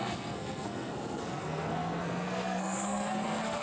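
Twin-turbocharged 1974 Pontiac GTO drag car's engine holding steady revs on the starting line. Over the last second or so a high turbo whistle rises and the engine grows louder as the car launches.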